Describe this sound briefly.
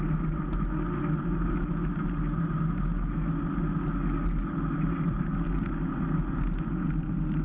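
Mountain bike rolling fast on asphalt: a steady hum from the tyres on the road with wind rushing over the camera's microphone.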